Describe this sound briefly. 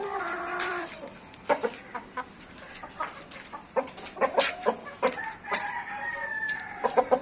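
Caged gamefowl roosters clucking.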